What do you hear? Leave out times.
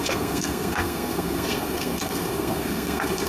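Kitten's claws pawing and scratching at a torn cushion and a crumpled wrapper: about eight irregular sharp clicks and scratches.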